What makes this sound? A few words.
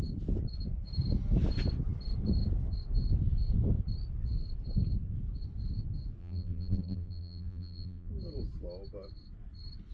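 cricket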